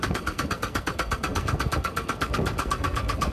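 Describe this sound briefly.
Excavator-mounted hydraulic rock breaker hammering its chisel into rock with rapid, evenly spaced blows.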